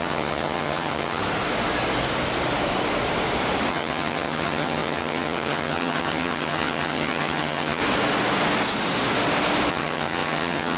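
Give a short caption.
MTR East Rail Line MLR (Metro-Cammell) electric train running through the platform without stopping.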